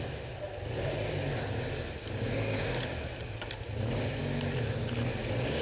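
Honda Africa Twin XRV750 V-twin engine running at low revs, its level swelling and easing, with scattered knocks and clicks as the heavy bike is manhandled.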